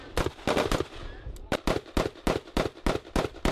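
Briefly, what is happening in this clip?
Gunfire from short-barrelled M4-style carbines in semi-automatic.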